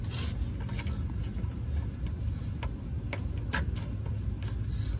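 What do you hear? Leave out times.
Fingers rubbing and scraping at a plastic wiring-harness clip on a car's underside.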